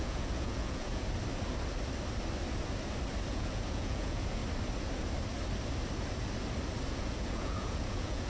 Rjecina, Pasac, waterfall
Waterfall @ cascades of Rjecina river.